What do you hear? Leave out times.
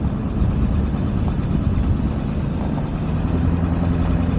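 A 1999 Ford F-250 pickup's engine running steadily as the truck drives up a gravel road, with road and wind noise.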